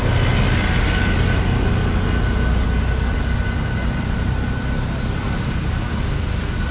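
Steady rushing rumble of a swollen, muddy river below a road bridge, mixed with passing street traffic, heavy in the low end.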